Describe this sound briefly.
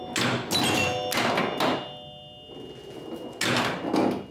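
1976 Gottlieb Surf Champ electromechanical pinball machine in play.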